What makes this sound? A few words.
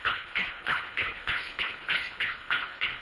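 footsteps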